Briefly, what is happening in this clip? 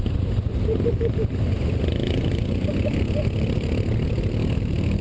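ATV engines running steadily at low revs close by, a constant low rumble.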